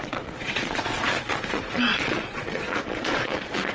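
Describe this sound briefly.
Plastic packaging crinkling and crackling as a package is handled and torn open by hand: a long run of small crackles and rustles.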